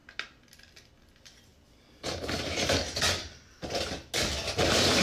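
A few light clicks of plastic Lego pieces being handled. Then, about two seconds in, loose Lego bricks clatter and rattle loudly as a hand rummages through a container of them, in two spells with a short pause between.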